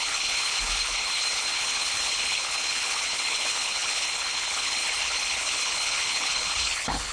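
Greenworks cordless heat gun blowing: a steady hiss of air with a thin, steady high whine over it.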